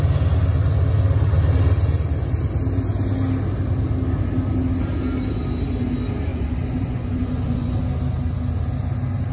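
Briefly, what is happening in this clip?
Freight trains passing: steel wheels of rail cars rolling over the track with steady noise.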